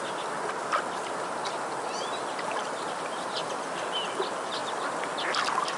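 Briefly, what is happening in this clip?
Small waves washing over a pebble beach as a steady hiss.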